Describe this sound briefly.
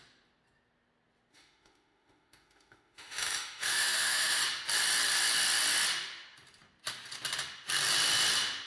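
Scattered metal clinks and knocks of tools and parts being handled.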